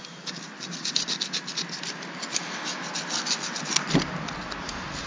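Screwdriver scraping salt and scale deposits out of the thermostat housing on a Mercury four-stroke outboard, in quick, irregular strokes, with a knock about four seconds in.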